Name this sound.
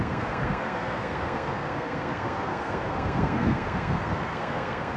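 jet airliner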